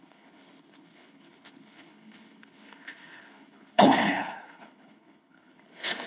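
A man coughs once, sudden and loud, about four seconds in, and makes a shorter, breathy sound near the end. Before the cough, a duster rubs faintly across a whiteboard.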